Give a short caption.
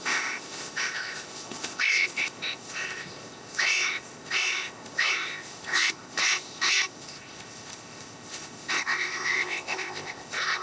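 Hand-held duck call blown in short, realistic duck quacks, coming in irregular runs with pauses between; a few quacks ring out much louder than the rest.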